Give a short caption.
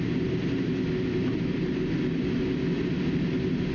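Cabin noise of a Boeing 787-8 airliner taxiing: its GEnx turbofan engines at idle give a steady low rumble and hum.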